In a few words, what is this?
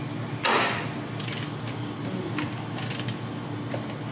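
ratchet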